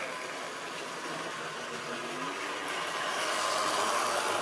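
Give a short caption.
Tri-ang model train of wagons running over the layout's track and points: a steady rattle of small wheels on the rails.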